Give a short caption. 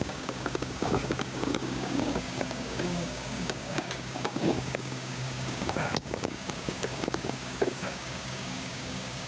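Steady low hum of a running electric stand fan, with scattered rustling and soft knocks from bedding and bodies shifting as someone is helped to sit up on a bed.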